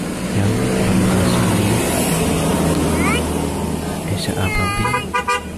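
A vehicle horn gives two short toots near the end, over the low, steady rumble of a running vehicle engine.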